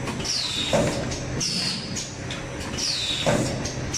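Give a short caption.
Paper tray forming machine running through its cycle.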